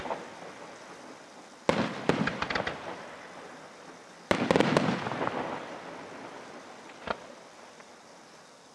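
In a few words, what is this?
fireworks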